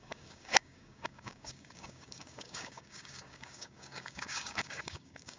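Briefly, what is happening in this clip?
Handling noise: irregular sharp clicks and knocks with soft rustling, as a phone and plastic DVD cases are moved about on a blanket.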